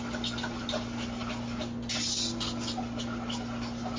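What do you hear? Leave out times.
Light clicks and taps of kitchen utensils against pots and dishes at the counter, over a steady low electrical hum.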